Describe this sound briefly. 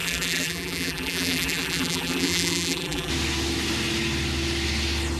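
Long Island Rail Road diesel train of C3 bilevel coaches, pushed by an EMD DE30AC locomotive, rolling close past and pulling away.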